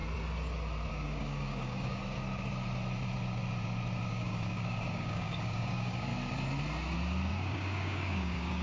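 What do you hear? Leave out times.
Crawler bulldozer's diesel engine running hard as the dozer pushes soil with its blade. The engine note dips and comes back up several times.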